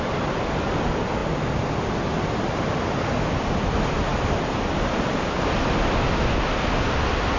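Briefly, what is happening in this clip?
Loud, steady rush of a mountain river.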